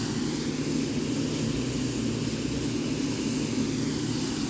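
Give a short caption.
Boeing 777-9's GE9X turbofan engines idling steadily, a constant loud jet rumble with a few low steady tones.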